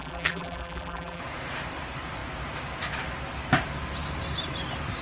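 Steady low background noise with a few light clicks as small phone parts are handled on the workbench; the sharpest click comes near four seconds in.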